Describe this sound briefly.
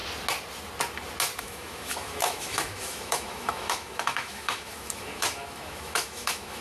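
Sharp plastic clicks, about twenty at uneven intervals, as the ASUS VivoBook X541UA's plastic top case is pressed down by hand around the palm rest and keyboard, seating its clips.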